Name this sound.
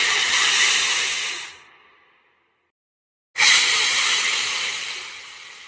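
hiss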